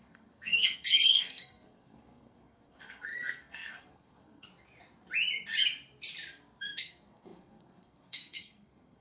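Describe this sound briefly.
A cockatiel's first singing: bursts of short chirps, whistles and squawks.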